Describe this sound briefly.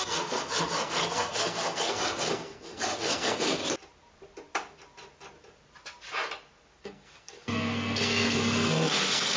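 Wood lathe running while a turning gouge cuts a spinning wooden blank.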